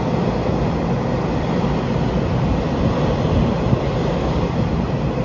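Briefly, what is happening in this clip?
Taiwan Railway EMU3000 electric multiple unit pulling out along the platform.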